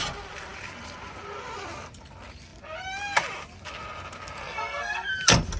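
The steel-and-glass cab door of a JCB 3DX backhoe loader: the latch clicks open just after the start, squeaky creaks follow twice as the operator climbs aboard, and the door shuts with a heavy slam about five and a half seconds in.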